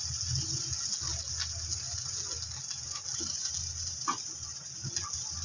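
Boiled urad and chana dal sizzling in hot oil in a nonstick frying pan, with a steady hiss, while a wooden spatula stirs them and scrapes or taps the pan a few times.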